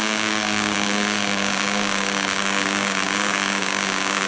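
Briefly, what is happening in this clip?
PAW 55 model diesel engine, a small two-stroke compression-ignition engine, running in with a propeller at a steady, high-pitched buzz.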